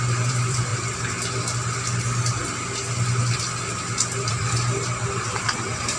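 Steady low hum under an even hiss, with a few faint ticks.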